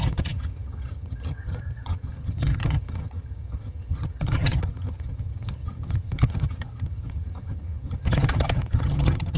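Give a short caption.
Computer keyboard typing and clicking in short bursts, with pauses between them, while code is being edited.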